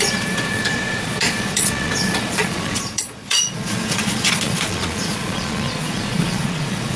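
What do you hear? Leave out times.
Irregular metal clinks and knocks from the parts of a South Bend lathe's horizontal drive assembly being handled and shifted on a workbench, over a steady low hum.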